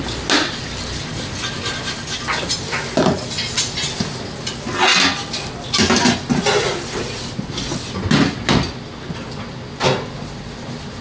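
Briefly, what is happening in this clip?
Knocks and clinks of a perforated stainless steel bowl and plastic containers on a steel worktable as ingredients are tossed by hand.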